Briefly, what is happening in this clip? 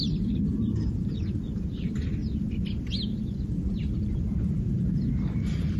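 Small birds chirping, short scattered calls over a steady low background noise.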